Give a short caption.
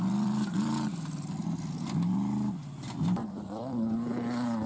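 Off-road race trucks and buggies passing one after another, their engines revving up and down hard.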